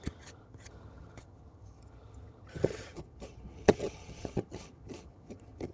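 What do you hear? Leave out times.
Chef's knife finely chopping a yellow onion on a plastic cutting board.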